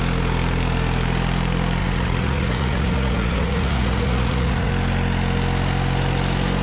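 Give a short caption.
New Holland 3630 tractor's three-cylinder diesel engine running steadily at low speed as the tractor pulls two harrows over loose soil.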